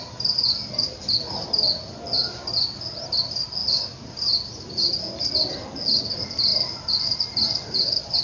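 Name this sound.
insect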